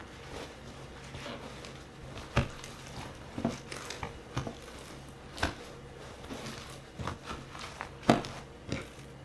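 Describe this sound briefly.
Paper towels pressed and dabbed onto raw chicken thighs in a tray: irregular sharp taps and soft paper crinkling, with a faint steady hum underneath.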